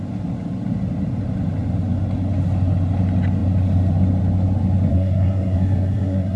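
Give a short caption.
Kubota DC-70 Plus rice combine harvester running steadily under load while cutting and threshing, with a constant engine hum under the clatter of its machinery.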